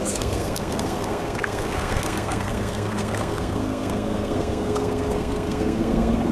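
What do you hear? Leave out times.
Steady drone of a distant motor.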